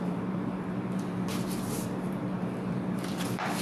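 A sheet of Bristol board rustling faintly as it is folded and pressed flat by hand, with one sharp click near the end, over a steady low hum.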